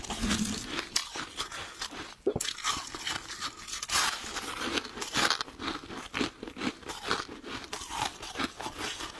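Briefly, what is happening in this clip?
Soft freezer frost being bitten and chewed close to a clip-on microphone.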